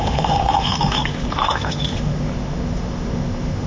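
Whisky trickling and dripping from a miniature bottle into a tasting glass, the last drops falling and stopping a little over one and a half seconds in.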